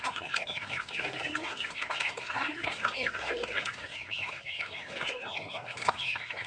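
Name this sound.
chicken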